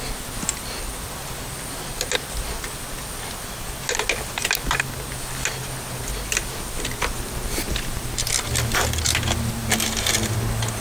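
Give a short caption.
Small clicks, taps and rattles of plastic and metal engine parts as the fuel injectors and fuel rail of a Sea-Doo Rotax engine are handled and pressed back into place.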